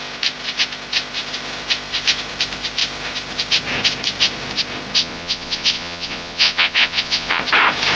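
Dal, mustard seeds and cashews frying in hot ghee in a non-stick pan, giving small sharp pops and crackles a few times a second. About seven seconds in, a steel spoon scrapes and stirs across the pan.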